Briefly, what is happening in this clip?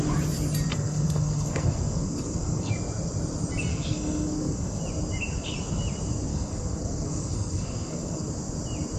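Steady high-pitched chorus of insects in the swamp.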